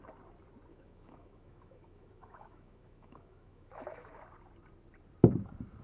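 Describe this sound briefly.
A big hooked fish splashing and thrashing at the surface of the water right beside a wooden dugout canoe.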